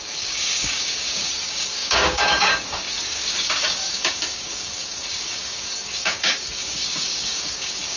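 Turkey chops frying in a nonstick pan with a steady sizzle. About two seconds in, a quick run of metal clanks as an empty Blue Diamond nonstick pan is set down on the gas stove's cast grate, and two more clanks a few seconds later.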